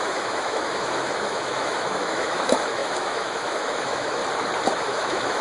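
Shallow creek water running over rocks, a steady rushing, with two faint ticks about two and a half and four and a half seconds in.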